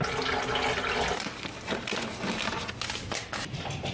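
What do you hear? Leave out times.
Water rushing steadily with sharp clicks and knocks of a cupboard and cups being handled.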